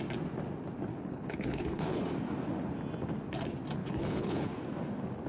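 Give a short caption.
Aerial fireworks display: shells bursting in a rapid, irregular succession of bangs, with hardly a gap between them.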